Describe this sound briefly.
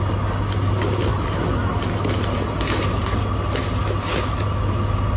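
A delivery package being handled and opened by hand: scattered crinkles and clicks of packaging over a steady low hum.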